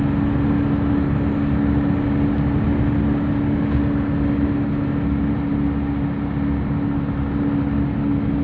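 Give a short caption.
Scania K124EB coach's rear-mounted straight-six diesel running under way, with road noise, heard from inside the passenger cabin.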